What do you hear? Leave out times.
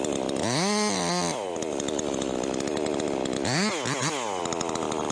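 Chainsaw engine running and being revved repeatedly.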